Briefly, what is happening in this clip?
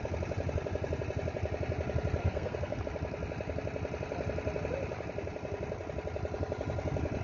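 Motorboat engine running steadily with a fast, even beat, heard from on board the boat.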